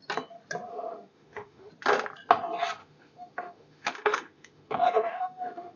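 Steel slotted spoon scraping and knocking against a nonstick kadhai as fried nuts and melon seeds are scooped out of ghee, in irregular strokes and clinks.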